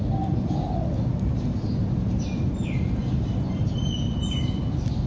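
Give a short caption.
Outdoor ambience.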